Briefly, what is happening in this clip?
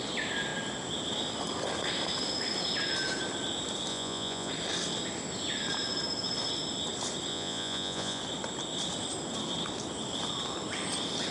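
Rainforest insect chorus.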